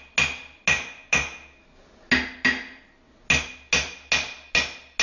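Hammer tapping a part into place in a Farmall MD tractor's differential housing: about a dozen sharp metallic taps, each with a brief ring, in three quick runs of about two a second with short pauses between.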